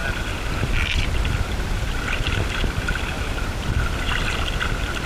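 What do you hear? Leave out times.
Shallow salt water sloshing and splashing around legs wading through it.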